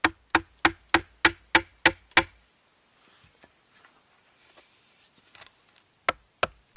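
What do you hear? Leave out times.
A wooden mallet striking the top of a sharpened green-wood stake, driving it into the ground: a couple of single knocks.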